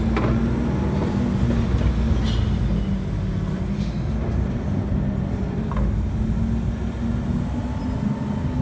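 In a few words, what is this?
garbage truck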